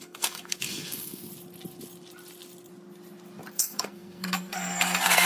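Metal clinks and knocks of barista tools being handled, then a Saeco M50 coffee grinder running and grinding beans into a metal dosing cup for about a second and a half, loud and even, stopping abruptly near the end.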